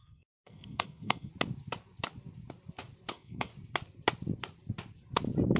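A wooden plank hammering on a bamboo tree guard, a quick even series of sharp knocks, about three or four a second, that grow heavier near the end.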